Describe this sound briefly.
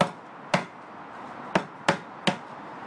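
A cooper's hammer strikes a hoop driver, driving the steel hoops down onto an oak whisky barrel.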